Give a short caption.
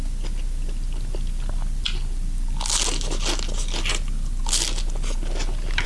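Close mouth sounds of someone chewing and crunching food (steamed squid and crisp lettuce leaves): many small irregular crunches and wet chewing.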